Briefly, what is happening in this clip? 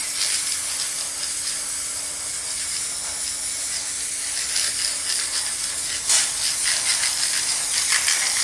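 Aerosol spray paint can hissing steadily as black paint is sprayed in long, near-continuous passes.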